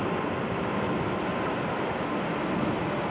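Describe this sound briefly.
Ocean surf breaking and washing in over rocks and sand at the water's edge: a steady, unbroken rushing wash.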